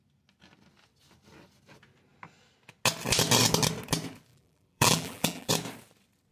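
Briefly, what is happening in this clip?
Sparks and flame bursting from a charred circuit board: a string of sharp cracks and pops.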